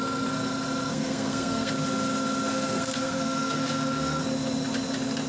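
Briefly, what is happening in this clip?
Brother DCP-L2540DW laser printer running a copy job.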